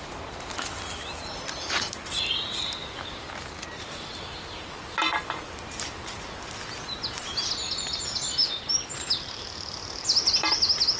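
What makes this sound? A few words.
sticks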